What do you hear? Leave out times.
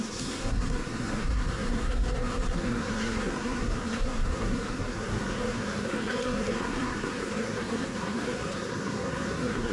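Honeybee colony in its hive giving off a steady hum of many beating wings. Louder low rumbles come and go over it.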